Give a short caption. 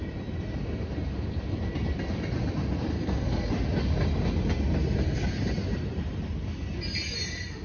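Freight cars of a long Norfolk Southern manifest train rolling past with a steady low rumble.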